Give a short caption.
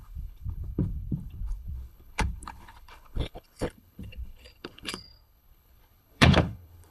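A chainsaw being taken apart by hand: the metal saw chain clinks and rattles as it is lifted off the bar, among scattered clicks and knocks of tools and plastic covers set down on a wooden board.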